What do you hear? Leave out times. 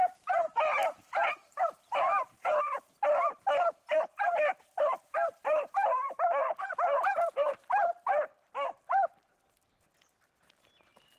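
Pack of beagles giving tongue in short, rapid barks while trailing a rabbit's scent.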